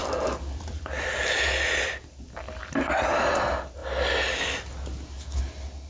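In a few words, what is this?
breathing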